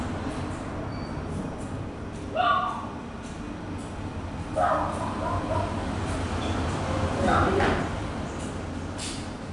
Villavicencio, Meta, Colombia - Hora de Almuerzo en casa de Doña Ángela
La hora de almuerzo en casa de Doña Ángela.